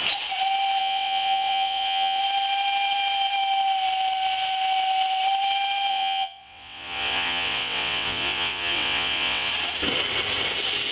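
Steam locomotive whistle blown from the footplate, held on one steady note for about six seconds and then cut off suddenly. Loud steam hiss fills the cab before and after it.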